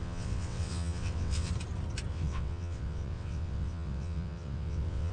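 Car running, heard from inside the cabin as a steady low hum, with scattered small clicks and taps over it.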